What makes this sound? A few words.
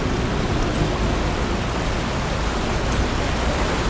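stream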